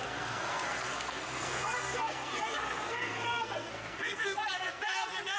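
A heavy vehicle's engine running with a low steady drone, dying away about four seconds in, under the babble and calls of a crowd of people.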